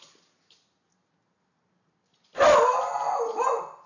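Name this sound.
dog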